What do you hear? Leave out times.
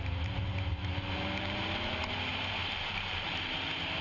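2014 Ford Focus ST's turbocharged 2.0-litre four-cylinder engine under hard acceleration.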